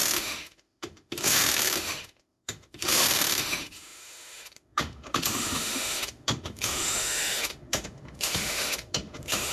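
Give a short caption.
Cordless impact wrench hammering the wheel's lug nuts loose, in about eight short bursts, each winding down as the trigger is released.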